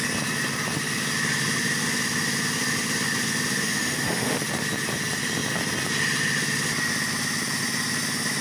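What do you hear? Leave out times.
Large band saw running steadily with a high whine, its blade at times cutting through a block of acacia timber fed by hand.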